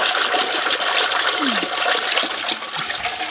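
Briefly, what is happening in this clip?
Curd sloshing and swishing steadily in an aluminium pot as a wooden churning stick is spun back and forth between the palms, hand-churning the curd to separate out the butter.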